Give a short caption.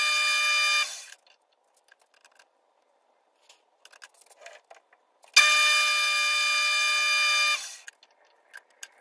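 Metal lathe running in three spells while turning brass stock for a bushing.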